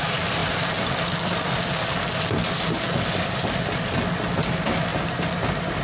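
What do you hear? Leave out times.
Hot oil crackling in a frying pan.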